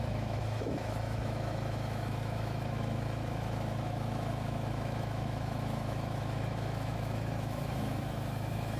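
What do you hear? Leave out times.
Quad ATV engine running steadily at low, even revs.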